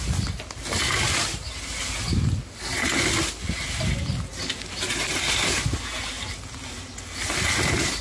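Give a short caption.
Hand scythe mowing a stand of alfalfa and maize.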